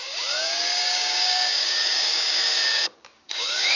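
Small handheld electric power tool run in two bursts, its motor whining up to speed and holding steady each time. It stops for a moment about three seconds in, then spins up again to a higher pitch.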